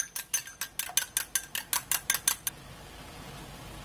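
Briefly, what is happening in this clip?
A raw egg being beaten in a glass bowl.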